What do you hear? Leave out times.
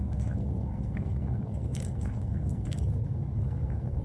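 A chipmunk cracking and chewing sunflower seeds at a metal bowl: faint, irregular little crunches and clicks.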